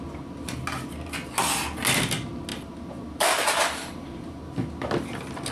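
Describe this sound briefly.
Salvaged circuit boards being handled and set down in a plastic tub.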